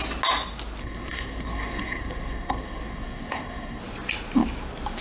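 Scissors snipping clear adhesive contact paper trimmed around a small glass jar: a few separate sharp snips, the loudest about half a second in.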